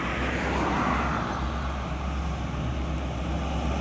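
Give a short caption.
Road traffic passing close by: trucks and cars go past one after another, engine and tyre noise swelling and fading with each pass.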